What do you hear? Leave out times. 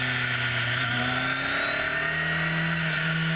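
Sport motorcycle engine running hard on a winding road.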